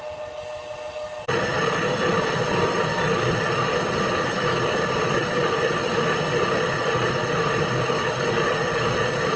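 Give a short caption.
Bakery trough dough mixer running with a steady motor hum.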